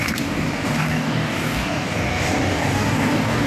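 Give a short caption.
A motor vehicle's engine running with a steady low hum and a few light clicks.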